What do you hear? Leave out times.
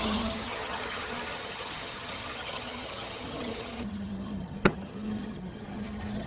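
Tyco HO-scale Spirit of 76 diesel locomotive's small electric motor humming steadily, its pitch wavering slightly, as it hauls a long train of cars, with the wheels rattling along the track.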